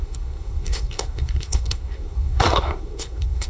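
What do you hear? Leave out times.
Small clicks and taps of plastic pen parts being handled and fitted back together as a pen is reassembled.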